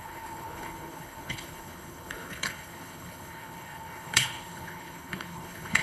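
A handful of faint, irregular clicks and taps from a thin tool poking at the plastic housing inside an infrared thermometer's battery compartment, the loudest a little past halfway, over a faint steady high tone.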